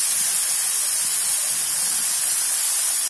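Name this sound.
waterfall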